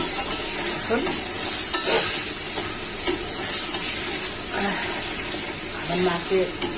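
Onion, garlic and tomato masala sizzling in a steel karahi as a spatula stirs and scrapes through it, with a few sharp clicks of the spatula against the pan. The masala is being bhuna-fried down before the fish goes in.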